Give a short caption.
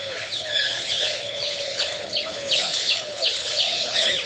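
Many birds calling at once.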